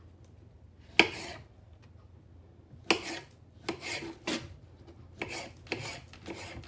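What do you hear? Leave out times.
Kitchen knife slicing and chopping a tomato on a cutting board: runs of quick cuts broken by short pauses.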